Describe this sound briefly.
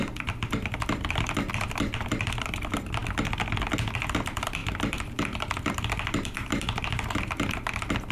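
Fast touch-typing on an Epomaker TH66 60% mechanical keyboard with lubed Gateron Pro Brown tactile switches: a dense, continuous stream of keystrokes with a few brief pauses.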